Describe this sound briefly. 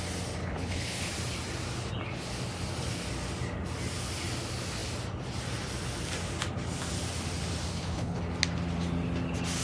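Hand applicator pad rubbed back and forth over an epoxy-and-wood tabletop, spreading a coat of finish.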